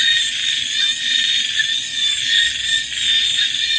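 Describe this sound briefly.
Dusk chorus of tropical night insects, a dense, steady, many-layered trilling and buzzing.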